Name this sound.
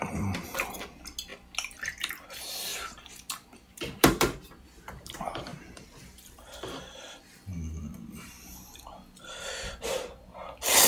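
slurping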